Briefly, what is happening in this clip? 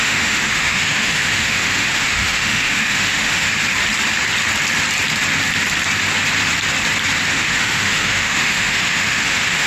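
Heavy rain pouring steadily onto a flooded street, a dense even hiss of drops hitting standing water and hard surfaces.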